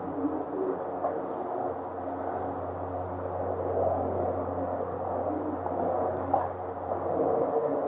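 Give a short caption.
A steady, low droning murmur of voices in held tones, like monotone group chanting, over a constant low hum.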